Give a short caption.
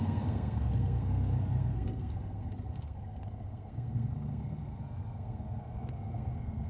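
Cummins ISX 11.9-litre six-cylinder diesel of an MCI D4500CT motor coach running steadily under way.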